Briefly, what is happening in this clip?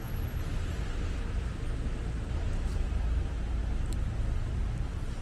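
Steady city street traffic noise: a continuous low rumble and hiss of passing road vehicles.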